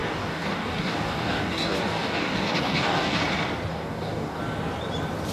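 A passing vehicle's steady rumble and hiss, with the hiss fading about three and a half seconds in.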